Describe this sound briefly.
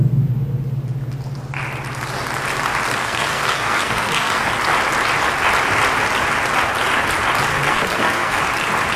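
The orchestra's final chord dies away in the hall's reverberation.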